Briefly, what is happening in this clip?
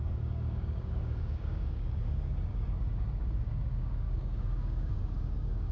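Steady low rumble of motor vehicle engines running.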